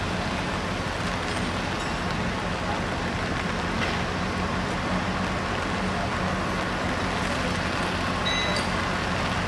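Heavy diesel construction machinery running steadily at a constant speed, a low even engine drone. A couple of faint, short, high-pitched chirps near the end.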